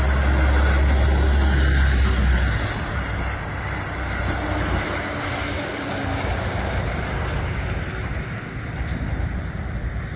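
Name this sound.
pickup truck engine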